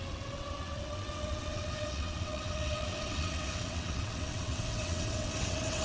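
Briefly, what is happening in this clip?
Biman Boeing 787-8 Dreamliner's twin turbofan engines spooling up to takeoff thrust on the takeoff roll.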